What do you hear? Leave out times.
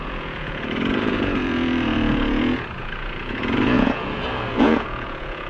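Enduro dirt bike engine revving up and down in short bursts of throttle while picking over rough rocky ground, with occasional knocks and clatter from the bike.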